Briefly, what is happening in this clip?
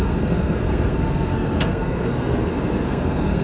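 Car driving.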